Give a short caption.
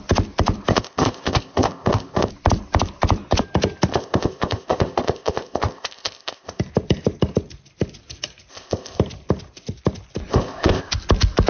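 Two heavy knives chopping minced chicken, red bell pepper and onion on a wooden board: rapid, rhythmic knocks of the blades on the wood, with a few short pauses. This is hand-mincing the meat together with the vegetables for kebab.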